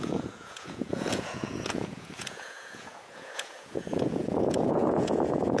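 Footsteps walking through grass with rustling and a few light clicks, the rustling growing louder in the last two seconds.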